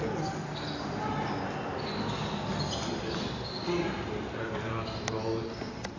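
Indistinct talk from people in a large room, with a few short knocks, the sharpest about five seconds in.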